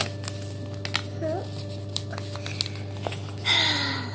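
A sheet of paper crinkling and rustling as it is handled and folded into a paper boat, with scattered short crackles.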